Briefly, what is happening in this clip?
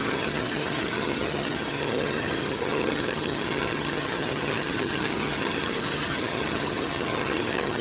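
CSX mixed freight train's tank cars and covered hopper cars rolling past, a loud, steady rumble of steel wheels on the rails.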